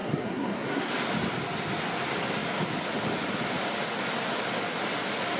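Steady loud rushing and hissing of automatic car wash machinery running in the wash tunnel, turning hissier about half a second in.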